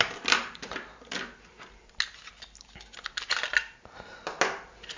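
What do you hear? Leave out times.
Hard plastic parts of a FlySky GT3C radio-control transmitter clicking and knocking irregularly as its circuit board and housing are handled and set down on a wooden table.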